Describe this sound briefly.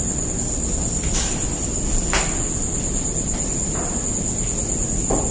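Crickets trilling as one steady, high, unbroken tone.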